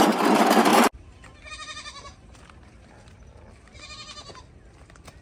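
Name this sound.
machinery and goats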